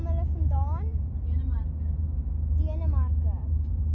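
A child's voice talking in short phrases over the steady low rumble of a car's cabin on the move.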